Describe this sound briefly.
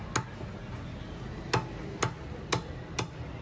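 Meat cleaver chopping a chicken into pieces on a wooden log chopping block.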